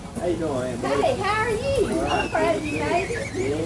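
Indistinct chatter of several voices talking over one another, some of them high-pitched like children's or women's voices, with no words that can be made out.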